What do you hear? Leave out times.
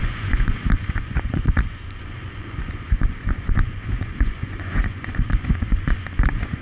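Wind rushing over the microphone while riding downhill, mixed with the scrape and chatter of edges sliding over wind-packed snow.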